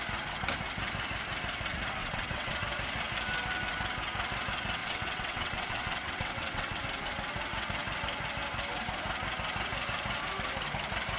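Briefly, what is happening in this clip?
Vintage John Deere two-cylinder tractor engine running steadily at low speed while pulling a loaded wagon.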